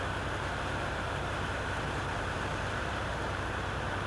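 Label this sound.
boat engine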